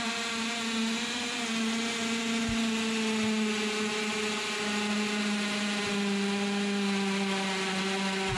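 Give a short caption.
Cordless drill boring an anchor-bolt hole into the cave's rock wall.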